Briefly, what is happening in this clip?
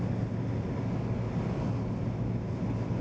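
Steady road and engine noise inside a vehicle's cab at highway speed: a low, even drone with a faint steady whine above it.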